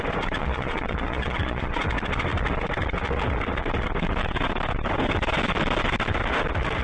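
Loud, steady engine and road noise of a car driving, picked up by a dashcam microphone inside the car, heavy in the low end and harsh.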